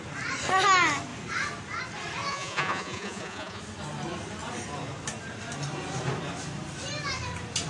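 Young children's voices: high-pitched calls and chatter, with loud swooping squeals about half a second in and again near the end, over a steady low background noise.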